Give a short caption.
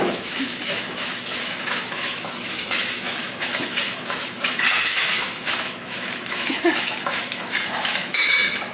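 Stainless steel dog bowls clattering on a steel prep table.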